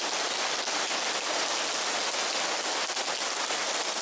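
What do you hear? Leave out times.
Steady rain falling on the water of a river canal and its grassy banks, an even hiss with many scattered sharp ticks from single drops landing close by.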